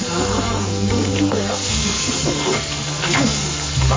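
Meat sizzling on a hot barbecue grill, a steady frying hiss, with two sharp clicks.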